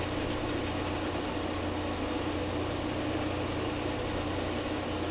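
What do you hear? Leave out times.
A steady low hum with a constant hiss over it, unchanging.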